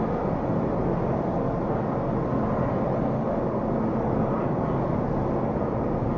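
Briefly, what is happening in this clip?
Steady rushing noise of wind and heavy seas breaking around a ship's bow.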